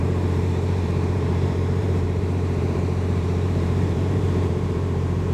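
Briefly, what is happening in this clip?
Stationary JR West 87 series 'TWILIGHT EXPRESS Mizukaze' hybrid diesel-electric train idling, its diesel generator engine giving a steady low hum that does not change.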